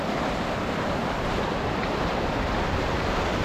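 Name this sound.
ocean waves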